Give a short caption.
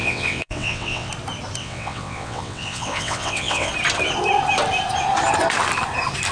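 Chickens clucking in a run of short repeated calls, with a few sharp clatters and splashes from a ladle and hands in a steel pot of water.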